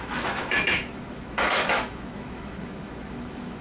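A cooking utensil scrapes and knocks against a frying pan as shrimp are stirred. There are two short bursts in the first two seconds: the first ends in two sharp knocks, the second is a single scrape and clatter.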